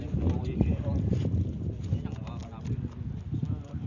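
Irregular low knocking and rumble around a wooden fishing boat on open sea, water slapping the hull, with a sharp knock at the very start and muffled voices mixed in.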